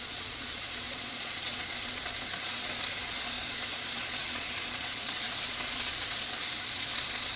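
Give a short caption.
Sliced beef, peppers and onion sizzling in a frying pan with a steady hiss, while a plastic spatula stirs and turns them with frequent small scrapes and clicks against the pan.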